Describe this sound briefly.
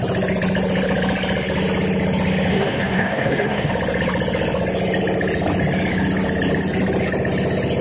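Yerf Dog go-kart's engine idling steadily at close range, running well.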